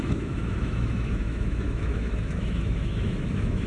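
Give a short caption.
Road traffic noise with a motor vehicle's engine running close by.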